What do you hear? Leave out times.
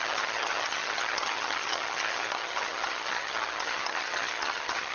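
A large audience applauding.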